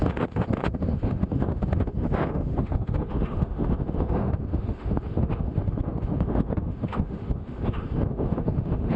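Strong offshore wind buffeting the microphone on an anchored sailboat's deck: a loud, continuous, low rumble that surges and dips with the gusts.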